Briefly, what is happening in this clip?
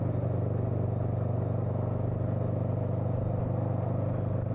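Motorcycle engine running at a steady pace while riding, an even, loud drone that hardly changes.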